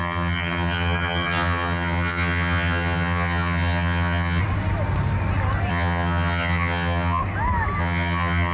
Content warning
I made the recording in the town of Denholm in Scotland. In the recording you can hear fireworks, firecrackers. You can also hear the sounds of conversations in the crowd, screams of children, the sounds of a burning fire.On November 5 this year people across the UK light bonfires, let off fireworks, and burn effigies of a man named Guy Fawkes. The reason we do this is because it’s the anniversary of the Gunpowder Plot (1605); a failed attempt to blow up the Houses of Parliament in London by a group of dissident Catholics.
explosion, rockets, fire-crackers, boom